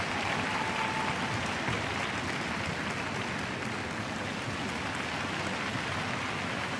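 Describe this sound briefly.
Large arena crowd applauding a skater's finished performance.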